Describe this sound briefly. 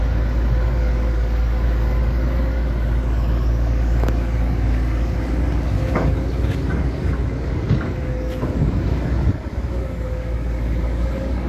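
Kobelco SK200 excavator's diesel engine running steadily under load, with a steady hydraulic whine and a few metallic clanks as the machine works.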